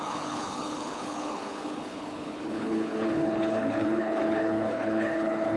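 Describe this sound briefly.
Le Shuttle electric locomotive running over pointwork: a steady electric hum with a few sharp clicks from the wheels crossing the points.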